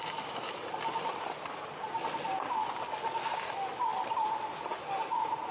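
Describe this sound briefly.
Forest ambience: a continuous run of short, repeated chirps at one pitch, some with a rising hook, with a few sharp clicks and a thin, high, steady tone behind.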